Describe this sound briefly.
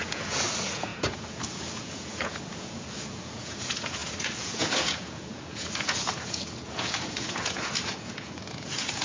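Papers and objects being handled: scattered rustling and light knocks.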